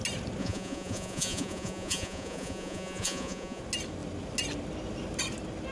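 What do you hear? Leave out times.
Roti dough being worked on a greased steel counter and griddle.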